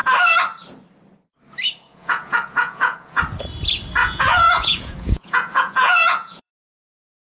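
Chicken clucking in quick runs of short calls, with a longer crowing call near the middle. It cuts off suddenly about a second and a half before the end.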